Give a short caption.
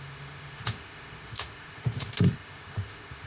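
Scattered light clicks and taps from hands handling a smartphone and a plastic phone case on a desk, coming in small clusters.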